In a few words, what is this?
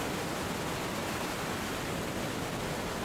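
noise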